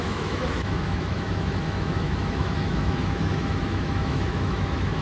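Steady rumbling roar of a fire-heated rotating bread oven and its burner running.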